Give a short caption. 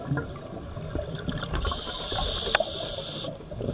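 A scuba diver breathing through a demand regulator, heard underwater.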